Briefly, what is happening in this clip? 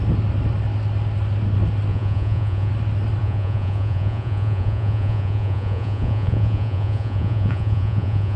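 A ship's engine running steadily, a deep even hum.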